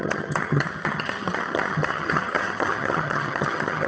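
A group of people applauding, many hand claps running steadily together.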